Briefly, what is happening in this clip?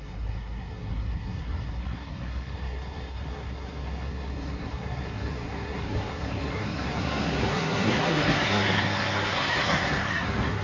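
A diesel train moving past.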